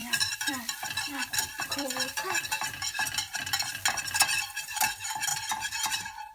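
Cheese frying in a nonstick pan: a steady crackle of popping fat, with a utensil scraping and pushing the pieces across the pan. The crackle falls away near the end.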